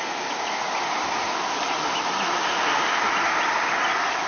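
Steady insect drone, a little louder in the middle and easing off near the end.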